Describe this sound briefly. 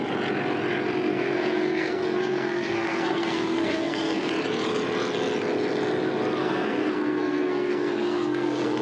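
Racing powerboat engines running flat out, a steady drone of several overlapping engine tones whose pitch slowly wavers as the boats race past.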